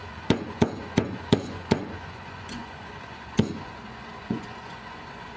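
A series of about eight sharp knocks or pops at irregular intervals, five in quick succession then three more spaced out, over a low steady hum.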